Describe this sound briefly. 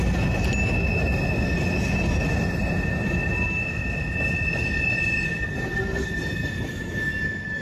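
Freight train's covered hopper cars rolling past on a curve.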